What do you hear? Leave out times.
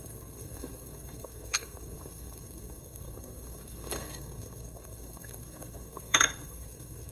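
Soup simmering in a stainless steel pot under a steady low background noise, with occasional sharp clinks of metal utensils against the pot.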